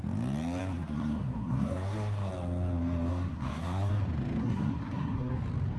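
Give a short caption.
Off-road engine revving hard in deep mud.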